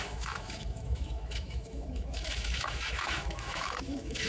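Dry, crumbly dirt being scooped, squeezed and crumbled by hand in a plastic bucket: irregular gritty crunching and trickling, with a few sharper crackles, loudest about three seconds in.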